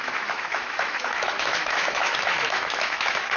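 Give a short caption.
Studio audience applauding.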